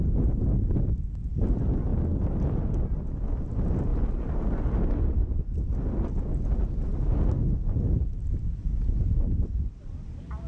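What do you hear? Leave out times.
Wind noise rushing over the microphone of a GoPro carried down a ski run.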